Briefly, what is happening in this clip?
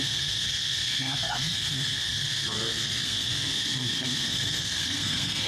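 Steady, high-pitched drone of forest insects.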